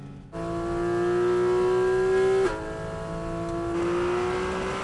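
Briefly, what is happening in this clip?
Porsche 718 Cayman GT4 RS's naturally aspirated flat-six at full throttle on track, its pitch climbing high through the revs and dropping sharply at each upshift.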